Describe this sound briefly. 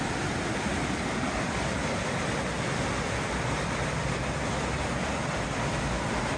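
Steady rush of a large, fast whitewater river running close by.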